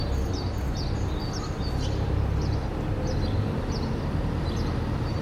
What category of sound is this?
Soundscapes > Urban